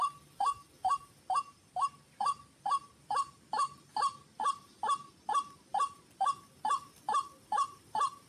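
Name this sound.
waterhen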